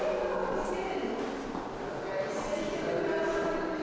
Muzej norosti, Museum des Wahnsinns, Trate, Slovenia - with clogs, walking the yellow colored hallway
Zgornja Velka, Slovenia, 20 June 2015